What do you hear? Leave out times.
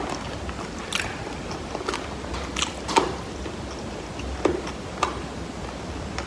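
Close-miked eating of fried chicken wings: bites and crunches into the fried skin between spells of chewing.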